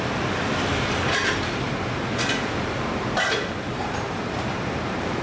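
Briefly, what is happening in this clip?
Steady background rumble like passing road traffic.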